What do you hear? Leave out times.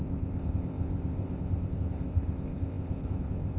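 Steady low road and engine drone inside a car cruising at constant speed on a paved highway.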